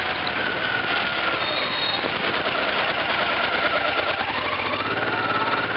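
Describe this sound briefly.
On-board sound of a motorcycle engine riding slowly through traffic, its pitch rising and falling as the throttle is opened and closed.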